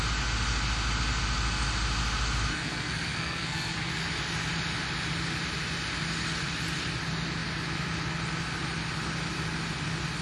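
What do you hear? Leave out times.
Steady idling of a fire truck's diesel engine with a low, even hum.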